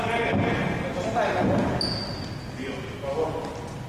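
A basketball bouncing on a hardwood court in a large, echoing sports hall, with a short high squeak about halfway through and faint voices.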